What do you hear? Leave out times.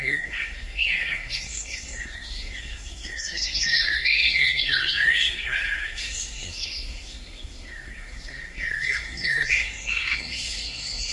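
Songbirds singing, several voices overlapping in bouts of chirps and quick trills, over a faint, steady low hum.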